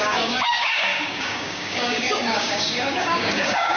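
A dog barking and whining, with people talking over it.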